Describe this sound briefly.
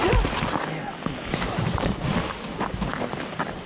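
Wind rushing over the microphone of a tandem paraglider flying low along a slope.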